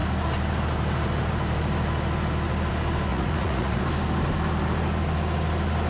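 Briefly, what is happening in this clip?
Tractor diesel engine running steadily while the tractor drives on the road, heard from inside the cab.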